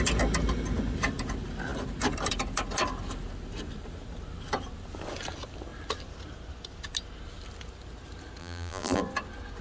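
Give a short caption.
Scattered clicks, taps and rattles of hands fitting an LED headlight and its fittings into a pickup's headlight opening.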